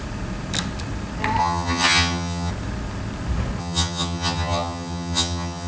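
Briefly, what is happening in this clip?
Computer keyboard keys clicking in scattered, irregular keystrokes.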